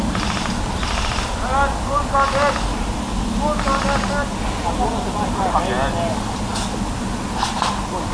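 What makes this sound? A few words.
airsoft gun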